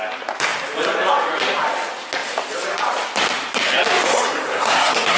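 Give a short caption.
Volleyballs being hit and bouncing on a gym floor.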